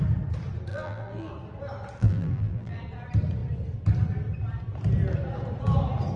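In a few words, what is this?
basketball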